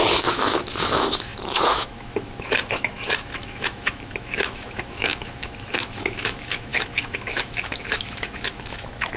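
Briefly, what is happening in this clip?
Close-miked eating of malatang noodles and bean sprouts.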